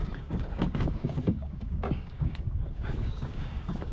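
Wind buffeting the microphone over a low rumble aboard a small fishing boat under way, with scattered short knocks.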